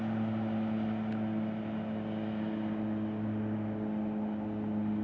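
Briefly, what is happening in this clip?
Pilatus PC-7 turboprop trainers flying in formation.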